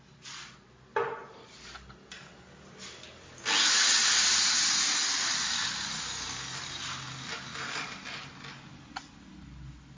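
Corded electric drill clamped in a bench vise, switched on about three and a half seconds in: the motor whines up to speed, then slowly winds down, its pitch falling over several seconds. A few knocks and clicks of handling come before it starts.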